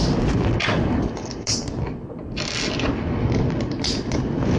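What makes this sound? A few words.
LEGO bricks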